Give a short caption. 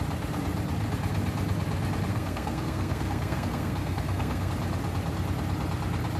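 Engines running steadily at low speed: the single-cylinder diesel of a homemade three-wheeled công nông farm truck, loaded with bricks, chugging along slowly, together with the motorbike following it.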